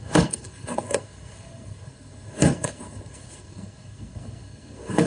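Three sharp knocks about two and a half seconds apart, with a few softer taps after the first: a small knife cutting through blocks of kinetic sand and striking the plastic board beneath.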